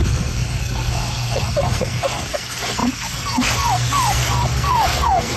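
Four-week-old Labrador puppy whimpering: a run of short, high whines, each falling in pitch, that starts about one and a half seconds in and comes faster and a little louder toward the end.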